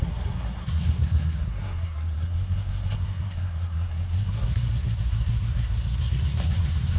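Engine of a flat-fender Jeep rock crawler running at low revs under load as it crawls up a rock ledge, a steady low engine note that gets louder about half a second in.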